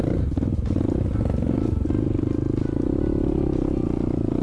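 Dirt bike engine running steadily, heard from the rider's seat.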